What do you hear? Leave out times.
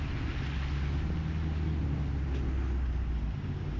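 Dodge Challenger R/T's 5.7-litre HEMI V8 running as the car drives, its revs falling and rising several times, over steady tyre and wind noise on a wet road.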